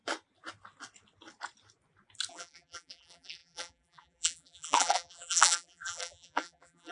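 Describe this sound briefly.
Close-miked biting and chewing of crisp raw vegetables, cucumber and petai beans.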